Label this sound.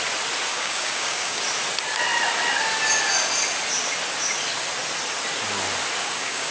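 ambient noise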